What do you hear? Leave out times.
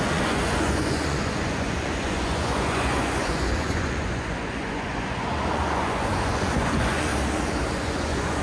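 City road traffic: cars and other vehicles passing with engine and tyre noise.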